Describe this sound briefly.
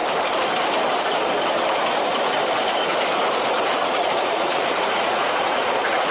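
Ffestiniog Railway narrow-gauge train running along the line, a steady rolling clatter of carriage wheels on the rails.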